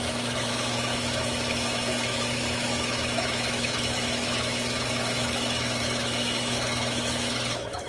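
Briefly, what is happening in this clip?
Aquarium water trickling steadily.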